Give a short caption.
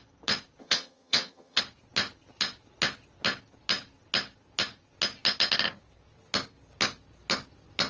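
Hand hammer striking a forged steel meat cleaver blade on an anvil block.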